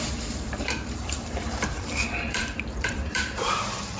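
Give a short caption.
Chopsticks clicking against a metal serving tray and a ceramic bowl as braised carp is picked up and eaten.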